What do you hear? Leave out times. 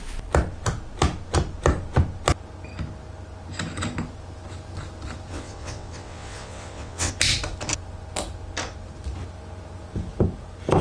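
Handling sounds of plywood jig parts: sharp knocks and rubs as wooden pieces are set down and pushed together, and a steel rod is handled at a cordless drill's chuck.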